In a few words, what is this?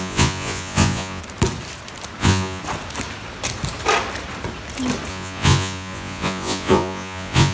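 basketball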